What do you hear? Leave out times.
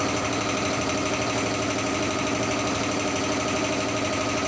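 A machine running at a steady, unchanging drone made of several held tones.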